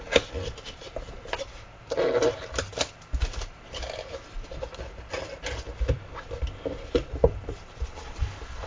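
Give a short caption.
A cardboard trading-card box being opened and handled.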